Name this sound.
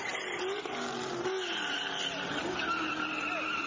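car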